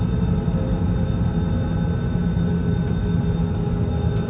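Steady cabin noise inside an Airbus A320-200 airliner: a low rumble with a few steady hums running underneath.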